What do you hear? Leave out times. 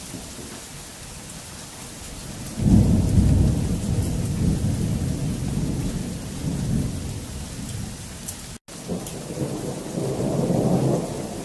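Thunder rumbling in long, low rolls.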